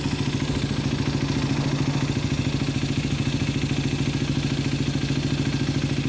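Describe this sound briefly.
Yamaha WR250X's single-cylinder four-stroke engine idling steadily through an FMF Q4 slip-on muffler, fairly loud.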